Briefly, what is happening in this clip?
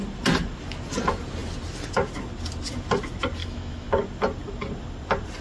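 Phillips screwdriver working the two screws loose on a Troy-Bilt snow thrower's carburetor: scattered light metallic clicks and ticks.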